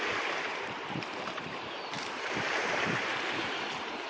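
Small waves washing over a pebble beach, the hiss swelling twice, with wind rumbling on the microphone.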